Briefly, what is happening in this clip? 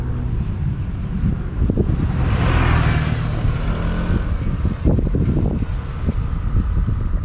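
Wind buffeting a GoPro's microphone in a steady low rumble, with sea surf along the shore.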